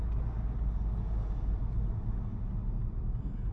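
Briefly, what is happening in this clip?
Car driving in town traffic, heard from inside the cabin: a steady low engine and road rumble.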